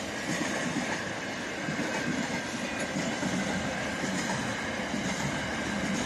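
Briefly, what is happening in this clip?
Freight train passing close by at speed.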